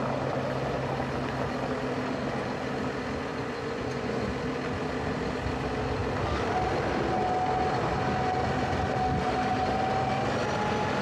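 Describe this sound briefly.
John Deere 6155M tractor's diesel engine running steadily at idle.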